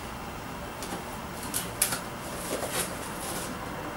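Cardboard and paper packaging being handled as a box is opened: scattered rustles and light clicks, the sharpest a couple of seconds in.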